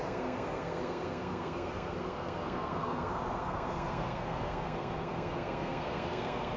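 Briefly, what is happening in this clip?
Jet airliner engines running at an airfield.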